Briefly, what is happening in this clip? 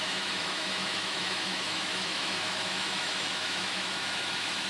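Boeing 777-200's twin turbofan engines running at taxi power close by: a steady rushing jet noise with a low hum under it.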